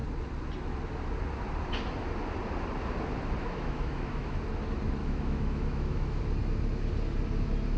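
Narrowboat engine running as the boat passes close by: a steady low hum that grows gradually louder.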